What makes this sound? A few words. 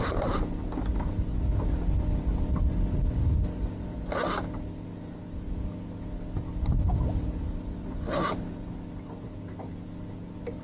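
fishing reel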